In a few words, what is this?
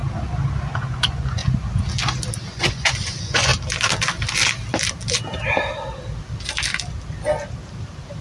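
vacuum pump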